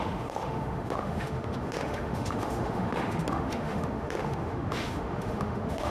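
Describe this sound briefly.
Paddleball rally.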